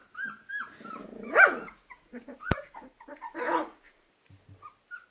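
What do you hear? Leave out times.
Young puppies play-fighting. First come several short growls and small barks.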